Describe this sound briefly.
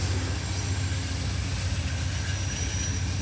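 Amtrak GE P42DC diesel locomotive pushing a departing passenger train past the platform, its engine running and the wheels rolling on the rails with a low rumble that fades as it pulls away.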